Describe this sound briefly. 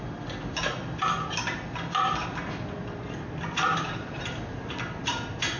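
Irregular metallic clicks and clinks of a screwdriver and screw working against the metal head of a heat press as a plate part is screwed into place.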